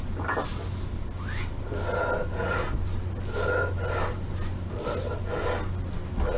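A person breathing hard in short, quick breaths, often in pairs, through a set of barbell exercise. A steady low hum runs underneath.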